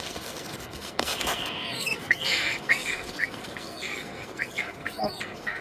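A string of short, high-pitched animal calls, each rising and falling in pitch, beginning about two seconds in and repeating until near the end.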